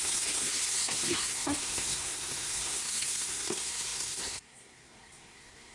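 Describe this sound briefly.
Sliced onions sizzling in hot mustard oil in a clay handi, with a wooden spatula stirring and knocking against the pot.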